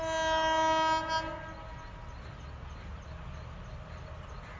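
Train horn sounding one long blast with a short extra toot near its end, dying away about two seconds in. A low steady rumble remains.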